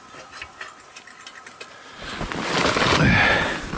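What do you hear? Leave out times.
Ice auger cutting through lake ice: a few scrapes, a pause.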